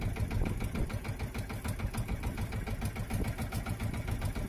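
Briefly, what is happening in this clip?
Engine of a motorized outrigger fishing boat running steadily with a rapid, even beat, strongest in the low range.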